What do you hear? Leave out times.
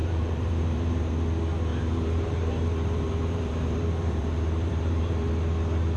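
Cessna 172's piston engine and propeller, heard from inside the cabin, droning steadily in flight with a deep, even hum.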